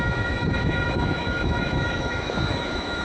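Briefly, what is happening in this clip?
Bombardier Flexity Freedom light rail vehicle running slowly past under its own power.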